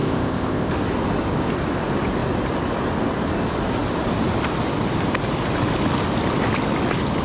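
Steady rush of a fast river running over rapids and gravel riffles.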